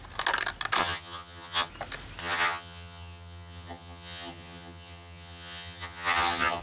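Stiff clear plastic blister packaging crackling and crinkling in short bursts as a crimping tool is pulled out of it by hand, with a last burst near the end.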